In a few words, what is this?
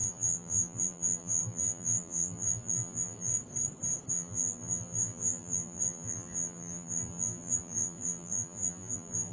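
cricket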